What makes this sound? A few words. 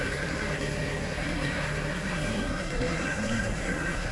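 ATV engine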